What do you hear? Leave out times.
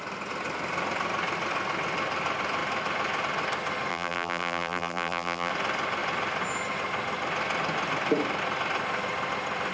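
Compact tractor engine running steadily as its front-loader forks pick up fence posts.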